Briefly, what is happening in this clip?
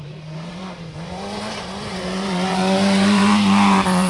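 Rally cars' engines at high revs on a special stage, three in turn, each growing louder as it approaches and cutting off suddenly.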